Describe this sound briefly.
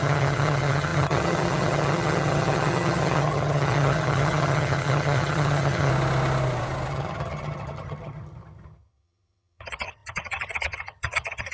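Small electric motor of a homemade toy tractor running steadily as it drags its plough through wet mud.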